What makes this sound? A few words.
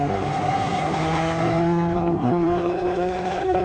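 car engine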